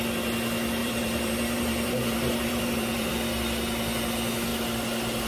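Electric stand mixer's motor running steadily with a constant hum, spinning a homemade perforated beer-can cotton-candy spinner. The mixer is a 220 V machine run on 110 V, which the owner takes to mean it is below full power.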